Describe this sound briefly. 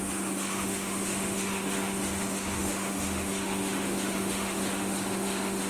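Sheet-fed offset printing press running steadily: a constant mechanical hum with a high hiss over it.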